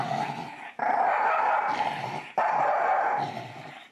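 A Shiba Inu giving a run of long, rough, drawn-out cries back to back, each lasting about a second and a half, while a winter vest is being put on him: he is protesting the dressing.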